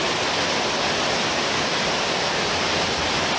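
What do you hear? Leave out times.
Heavy thunderstorm downpour: a steady, even hiss of rain.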